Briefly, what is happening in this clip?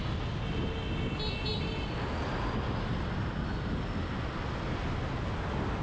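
Steady rumble of busy road traffic heard while moving through it.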